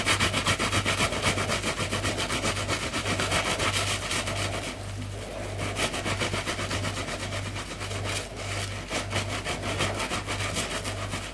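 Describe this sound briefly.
Close-up scrubbing of a bath sponge in soapy foam: fast, even scratchy rubbing strokes, stopping briefly a few times.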